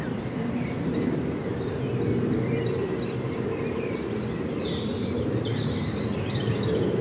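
Small birds chirping and calling, thin and scattered, over a steady low rumble that is the loudest sound.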